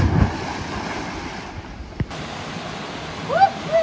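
A loud splash as a person plunges into the water, followed by steady rushing water noise.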